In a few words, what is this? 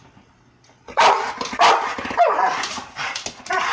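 dog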